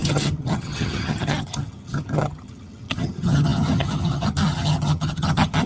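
Knife sawing through the latex rubber skin of a Stretch Armstrong toy: faint scratching and clicks at first, then a louder, rougher stretch of cutting from about three seconds in, which stops shortly before the end.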